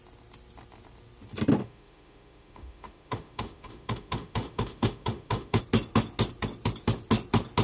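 The end of a steel ring mandrel ramming Petrobond casting sand down into a steel flask: a rapid, even run of dull knocks, about four a second, starting about three seconds in. One single louder knock comes a little before it.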